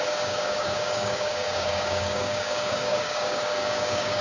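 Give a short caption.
Steady hissing noise with a constant mid-pitched hum, unchanging throughout, with no distinct events.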